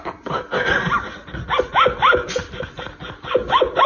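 A person laughing in quick, short bursts, each one dropping in pitch, starting about one and a half seconds in and lasting to near the end. A few light clicks and knocks come before it.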